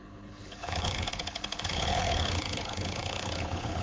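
Electric sewing machine starting up about a second in and stitching at speed, its needle mechanism making a rapid, even clatter over a motor hum.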